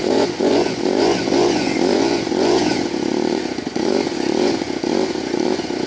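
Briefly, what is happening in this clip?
Cruiser motorcycle engine running at idle with a balloon stretched over its exhaust silencer, the exhaust gas slowly inflating the balloon.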